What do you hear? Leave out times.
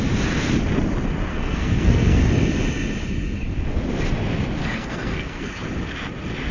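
Airflow of a paraglider in flight buffeting the action camera's microphone.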